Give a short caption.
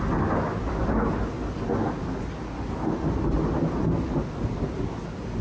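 Thunder rumbling over steady rain, with several sharper cracks of thunder.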